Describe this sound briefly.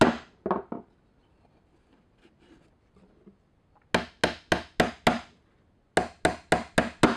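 Claw hammer driving nails into cedar fence board.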